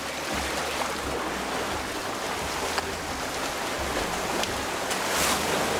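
Sea surf washing in, a steady rushing that swells into a louder wave about five seconds in.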